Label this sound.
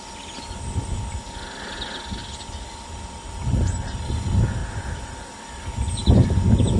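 bird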